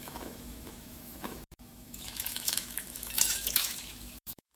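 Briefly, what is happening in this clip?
Kitchen work sounds.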